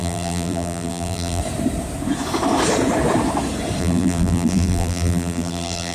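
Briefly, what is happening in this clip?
Autorack freight cars rolling past close by: the wheels clatter over the rail joints in recurring heavy rumbles, with a steady whine over them.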